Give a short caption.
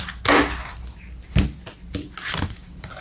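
Deck of oracle cards being shuffled by hand.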